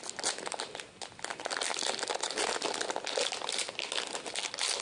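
Foil Pokémon booster pack wrapper crinkling and crackling as it is torn open by hand, in a quick series of sharp crinkles.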